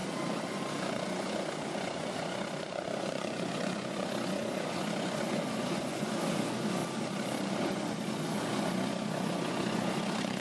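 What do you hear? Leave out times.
MD Explorer air-ambulance helicopter running on the ground with its rotor turning, a steady turbine-and-rotor noise.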